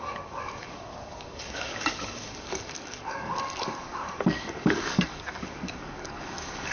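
A spatula working in a frying pan of salmon and vegetables, with sharp knocks against the pan: one about two seconds in, then three in quick succession around the middle.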